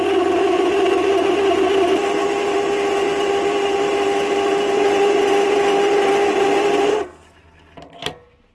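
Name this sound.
lathe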